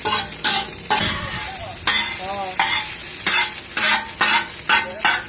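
Metal spatulas scraping and clanking on a flat iron griddle as chowmein noodles with egg and chicken are stir-fried, about two strokes a second over the steady sizzle of the frying.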